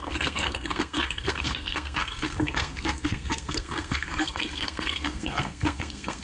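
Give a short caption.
A person slurping and chewing glass noodles and oyster mushrooms from a spicy beef-intestine hot pot: dense wet smacking and slurping, broken by a few short silent breaks.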